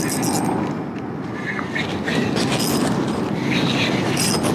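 Spinning reel being cranked steadily while fighting a hooked pink salmon.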